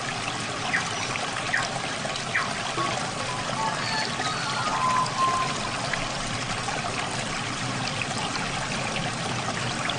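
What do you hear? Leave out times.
Shallow muddy water trickling and sloshing steadily as hands grope through mud under the water.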